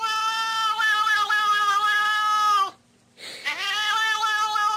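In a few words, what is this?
cat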